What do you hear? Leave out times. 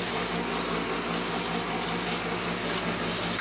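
Steady low machine hum, unchanged throughout.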